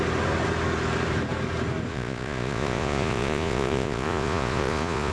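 Engine of a wooden river slow boat running at steady cruising speed, an even drone of several constant tones under a rush of water and wind noise.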